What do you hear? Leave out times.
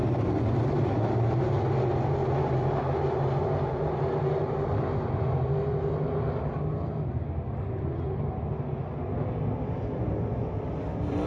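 A field of IMCA Modified dirt-track race cars running under power around the oval, their V8 engines making a continuous loud drone.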